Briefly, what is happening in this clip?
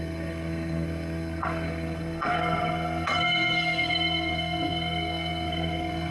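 Wordless whistling in long rising and falling phrases with warbling trills.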